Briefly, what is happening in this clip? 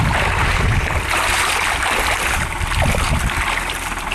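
Water splashing and rushing as a vehicle drives through it, over a steady low rumble.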